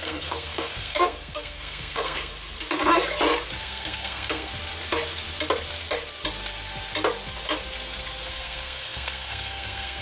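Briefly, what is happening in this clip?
Sliced onions sizzling as they fry in hot oil in a pot.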